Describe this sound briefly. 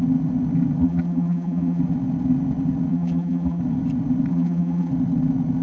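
Steady cabin drone of an Airbus A330-200 in flight: engine noise and airflow heard from a window seat, low and even, with a few faint clicks.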